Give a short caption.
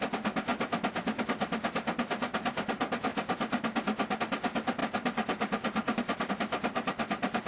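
Greyhound steam traction engine working hard against a prony brake at about 134 horsepower, its exhaust chuffing out of the smokestack in a fast, even rhythm of sharp beats.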